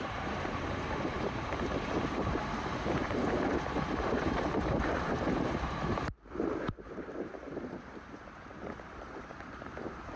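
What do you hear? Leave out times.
Steady hiss of rain with wind buffeting the microphone.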